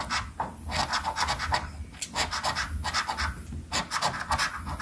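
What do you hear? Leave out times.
A metal coin scraping the coating off a paper scratch-off lottery ticket: faint, quick rasping strokes in bursts, with short pauses between them.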